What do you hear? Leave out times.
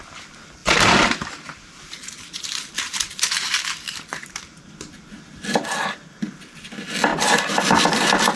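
A kitchen knife chopping Brussels sprouts on a bamboo cutting board, in quick runs of strokes, mixed with the clatter of cast iron cookware and utensils.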